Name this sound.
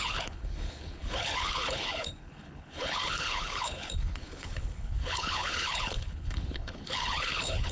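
fishing reel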